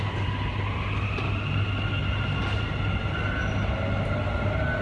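Dubai Metro train's electric drive whining, the pitch rising as the train gathers speed, with a second lower whine joining near the end, over a steady low hum.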